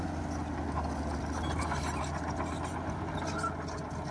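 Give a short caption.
Diesel engine of heavy earthmoving machinery running steadily, its pitch wavering slightly as the load changes.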